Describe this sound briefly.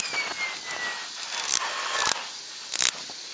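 Welded-wire fencing clinking and rattling as it is shifted and set over a wooden gate frame, a string of sharp, irregular metallic knocks.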